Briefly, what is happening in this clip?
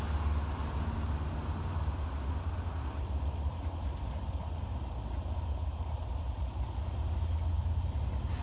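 A diesel freight locomotive running as it passes.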